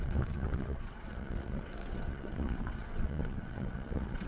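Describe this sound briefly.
Wind rushing over the microphone of a bicycle-mounted camera while riding, with low road rumble and frequent short knocks from the bike over the street surface.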